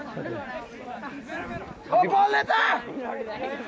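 Voices of a group of people chattering, with one louder voice about two seconds in.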